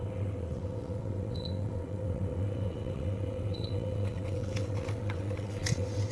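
Touch controls of an electric cooktop beeping twice, short high beeps about two seconds apart as the power level is set, over a steady low hum. A few light clicks near the end.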